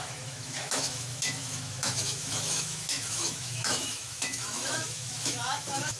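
A metal spoon stirring bitter gourd pieces and masala in a metal karahi, scraping the pan again and again every half second to a second, while the mixture sizzles. A steady low hum runs underneath.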